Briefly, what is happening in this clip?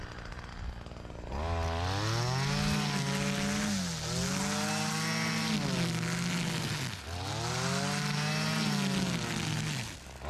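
Petrol brush cutter with a nylon-line head cutting tall grass.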